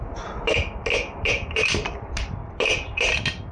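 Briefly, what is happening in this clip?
Sharp metal clanks and clinks, several at a time, coming in clusters: a piston and connecting rod being worked out of the cylinder bore of a disassembled engine block.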